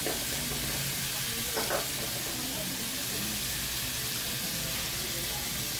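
Lamb and vegetables sizzling on a jingisukan dome grill pan, a steady frying hiss, with a short pair of clicks about one and a half seconds in.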